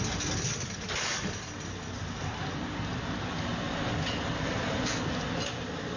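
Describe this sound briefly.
Steady low rumble and hum along a jet bridge, with a few faint clicks and knocks.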